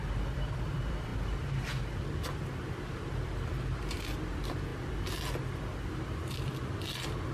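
A mandarin orange being peeled by hand: short scratchy tearing sounds of the peel coming away, about seven times, over a low steady hum.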